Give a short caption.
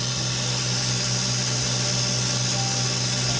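Belt grinder's electric motor starting up and running steadily with a low hum, while a steel kitchen knife blade is held against its non-woven abrasive belt; the grinding noise changes several times as the blade is worked.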